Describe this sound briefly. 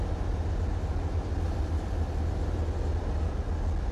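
Tugboat's diesel engines running steadily, a loud low drone. The sound is muddied by vibration from the camera's mount.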